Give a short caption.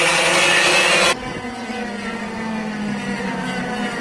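Several 125cc two-stroke kart engines running together at part throttle.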